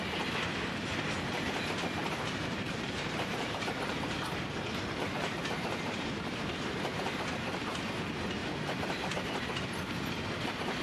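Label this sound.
train wagons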